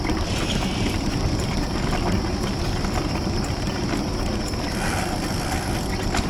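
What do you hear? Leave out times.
Steady low rumble and hiss of wind and movement noise on a camera travelling along a road, with no distinct events.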